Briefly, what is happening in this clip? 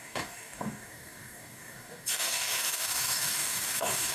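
Crepe batter sizzling in a hot nonstick frying pan.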